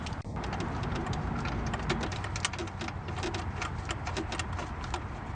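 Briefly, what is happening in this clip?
Socket ratchet clicking as it turns a bolt at the throttle body.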